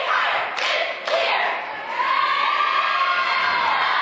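Cheerleading squad shouting a cheer in unison, ending in a long drawn-out yell in the second half. Two sharp hits cut through about a second in.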